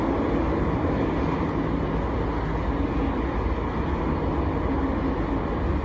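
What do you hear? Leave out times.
Metro train running between stations, heard from inside the carriage: a steady running noise of wheels and traction motors.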